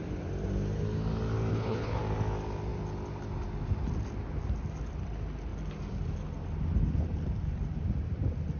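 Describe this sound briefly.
City street traffic at a junction.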